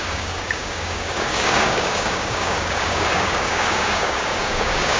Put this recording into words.
In the dock, Windy, Tide, Zoom H6 +Rode NT4